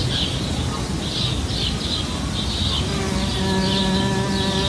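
A bumblebee's wings buzzing, a steady low hum with overtones that starts about two and a half seconds in, faint and close. Faint high chirps repeat in the background throughout.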